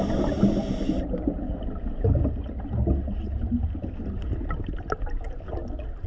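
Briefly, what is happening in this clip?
Scuba diver breathing through a regulator underwater.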